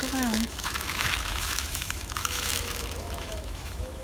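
Footsteps crunching and rustling through dry pine needles and leaf litter: faint, irregular crackles underfoot, with a soft voice briefly near the start.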